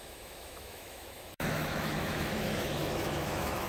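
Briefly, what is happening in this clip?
A passing train's rumble fades away. After a sudden cut, a louder steady rumble with a low hum follows as a silver EF510 electric locomotive approaches from far down the line.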